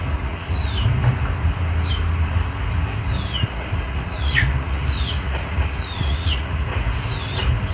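High-pitched chirping calls, each a short call sliding downward, repeated about once a second, some wavering or doubled, over a steady low rumble.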